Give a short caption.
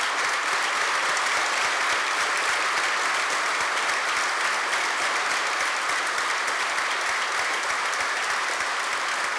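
A large crowd giving a standing ovation.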